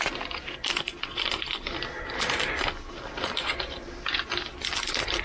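Hands fiddling with small parts and a strip of tape: a fast, irregular scatter of faint light clicks and crinkles.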